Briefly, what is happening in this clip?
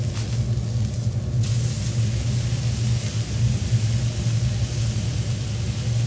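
Tenderloin steak and mushrooms sizzling on a hot teppanyaki steel griddle.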